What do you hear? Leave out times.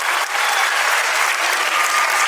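Audience applauding steadily, with a few voices cheering over it.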